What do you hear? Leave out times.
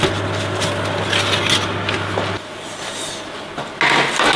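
Steam oven's fan running with a steady low hum while a metal tray of banana-leaf parcels is slid out, with light knocks and scrapes.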